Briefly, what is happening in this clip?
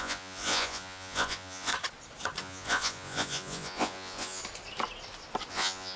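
Vegetables being cut with a crinkle-cut knife on a wooden chopping board.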